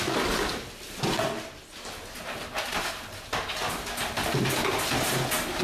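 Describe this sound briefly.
Dogs moving about with irregular clattering and knocking, and a few short whimpers.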